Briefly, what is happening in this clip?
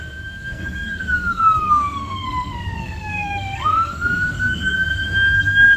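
Fire truck siren wailing.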